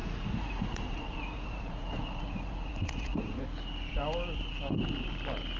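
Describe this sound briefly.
Distant fireworks: a few scattered pops.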